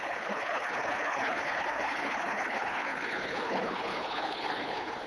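A Volkswagen car passing close by on a wet road: a loud hiss of tyres on wet asphalt that swells as it draws level and eases as it goes by, with its engine faintly under it.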